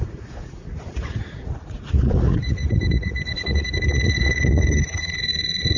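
A metal detector gives a steady, high, unbroken tone from a little past halfway through to the end, the signal that it has found metal under the spot. Under it, a hand digging tool scrapes and knocks in frozen soil.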